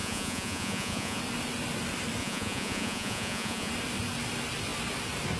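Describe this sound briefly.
Folder-gluer line with its automatic box collector running: a steady, loud mechanical noise of belts and rollers over a low, even hum.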